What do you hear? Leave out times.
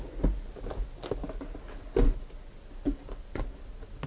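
Sealed cardboard trading-card boxes being handled, slid and set down: a string of soft knocks and thumps.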